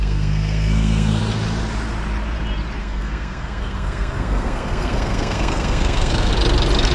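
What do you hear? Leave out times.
Street traffic: a car's engine idling with a low hum.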